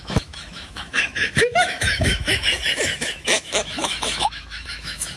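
Laughter in quick, repeated snickers, starting about a second in and lasting a few seconds, after a sharp click just under half a second in.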